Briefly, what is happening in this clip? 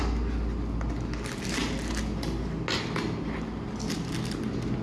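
Cardboard box being opened and handled, with a few sharp clicks and taps of the card.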